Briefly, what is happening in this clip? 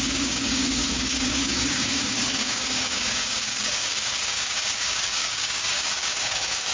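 Minced beef, onion and red pepper sizzling steadily in a frying pan.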